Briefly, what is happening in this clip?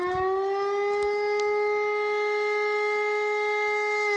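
E57 electromechanical siren sounding the test signal.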